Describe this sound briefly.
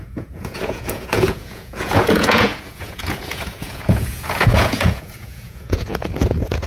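Cardboard case and carded Hot Wheels cars being handled: rustling and scraping of cardboard and plastic blister packs, with a few knocks.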